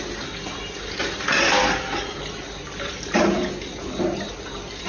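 Kitchen tap running into a stainless steel sink while dishes are washed by hand, with dishes knocking together: the loudest clatter about one and a half seconds in, another about two seconds later, and a few lighter knocks near the end.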